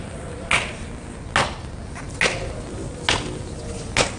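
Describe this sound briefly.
Ceremonial marching footsteps.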